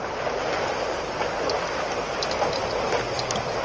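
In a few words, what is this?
wind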